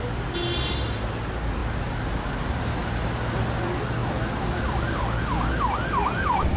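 An emergency vehicle's siren yelping in the distance: a fast rising-and-falling wail, about three sweeps a second, that comes up in the last two seconds over a steady low rumble and outdoor noise.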